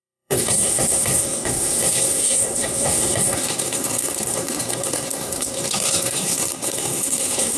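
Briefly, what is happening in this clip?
Appam batter sizzling faintly in a hot appam pan, with a few sharp clinks of a steel lid and utensils. The sound starts after a brief silence.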